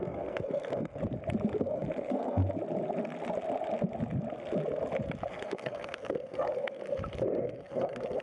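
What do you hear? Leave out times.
Muffled water noise and gurgling heard underwater, a steady rushing wash with a constant hum-like band and faint scattered clicks.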